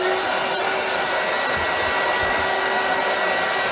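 Handheld craft heat gun (embossing heat tool) switched on and running steadily: a fan blowing hot air with a steady whine, its pitch rising briefly as it spins up. It is drying freshly applied Mod Podge on decoupaged wood.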